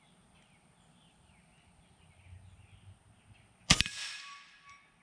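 FX Impact .30-calibre PCP air rifle firing a single shot about three and a half seconds in: one sharp crack, followed by a faint ringing that fades over a second or so as the pellet hits the scrap-metal target. Small birds chirp faintly before the shot.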